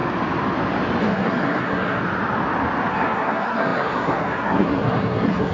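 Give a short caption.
Steady outdoor traffic and engine noise.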